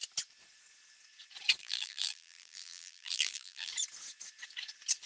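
Thick upholstery foam being cut by hand with a blade, in short, irregular scratchy strokes that come in clusters.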